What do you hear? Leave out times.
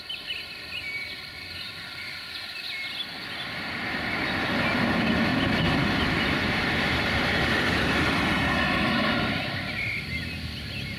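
Countryside ambience with birds chirping.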